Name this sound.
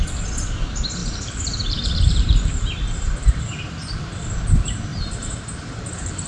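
songbird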